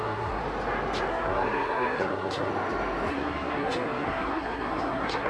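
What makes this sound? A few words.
jet airliner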